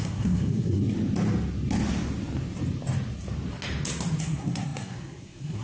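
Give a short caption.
Jigsaw puzzle pieces being set down and pressed into place on a hard surface: scattered light taps and clicks at an irregular pace.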